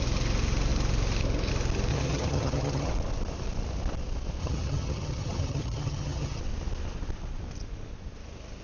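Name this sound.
go-kart engine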